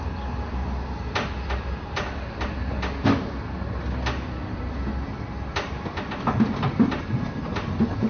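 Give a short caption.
Metal clicks and knocks as a pressure-washer pump and its reduction gearbox are worked onto a Honda GX390 engine's drive shaft.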